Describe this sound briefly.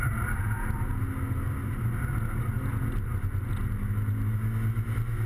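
Toyota 86/Scion FR-S 2.0-litre flat-four engine heard from inside the cabin under hard track driving, its pitch stepping up and down with the revs over a steady drone of wind and road noise.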